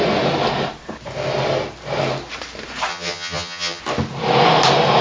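Hardcover books being slid along a wooden shelf: a few rough scraping pushes, the longest near the end.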